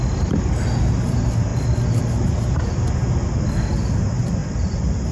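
Outdoor background of insects chirping, a faint high repeated trill over a steady low rumble, with a couple of faint clicks.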